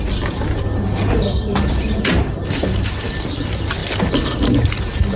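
Water pouring softly from a watering can onto potted plants, with a few sharp knocks from handling.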